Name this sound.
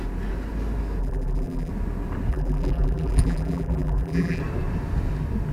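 car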